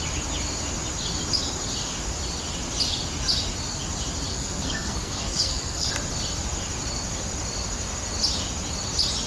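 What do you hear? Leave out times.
Peacock calls.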